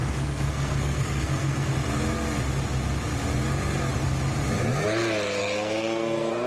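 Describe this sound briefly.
Ferrari 360 V8 engines accelerating hard, the pitch climbing and falling back at each upshift.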